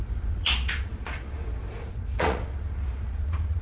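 A few sharp plastic clicks and taps as the exfoliant container is opened and product is dispensed onto gloved hands. The two loudest come about two-thirds of a second in and a little before halfway.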